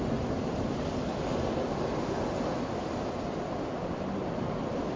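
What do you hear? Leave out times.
Ocean surf breaking on a beach.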